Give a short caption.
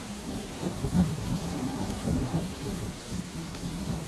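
Thunder rolling over steady rain.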